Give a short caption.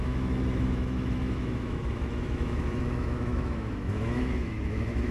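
Snowmobile engine running under way, heard from the rider's seat, its pitch dipping and rising a few times.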